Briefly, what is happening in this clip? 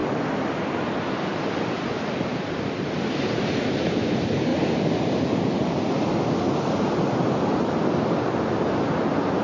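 Ocean surf: waves breaking and washing up a sandy beach in a steady rush.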